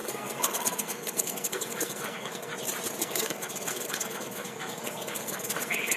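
Kitchen knife scraping scales off a whole milkfish on a plastic cutting board: a quick, irregular run of short rasping scrapes and clicks.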